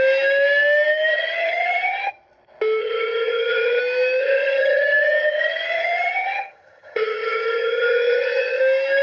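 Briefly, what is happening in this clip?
Fire alarm speaker/strobe sounding a slow whoop tone.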